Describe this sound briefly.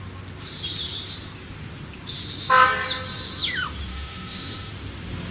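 Forest background with a few faint clicks.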